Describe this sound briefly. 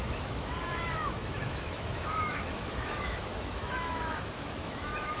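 Distant birds calling.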